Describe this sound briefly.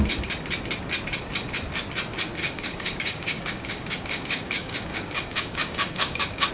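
Scalpel blade scraping a stick of white chalk in rapid, evenly spaced strokes, shaving off chalk dust; faint, light scratching.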